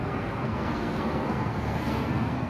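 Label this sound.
wind and traffic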